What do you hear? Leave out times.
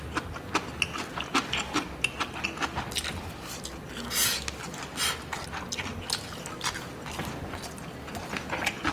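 Close-up eating sounds: wet chewing and smacking of mouthfuls of rice and pork, with wooden chopsticks clicking and scraping against stainless steel trays, many short clicks over a steady hum.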